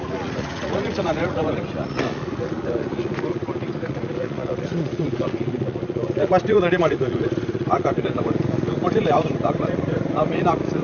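Men talking in a group conversation, with a steady low hum underneath.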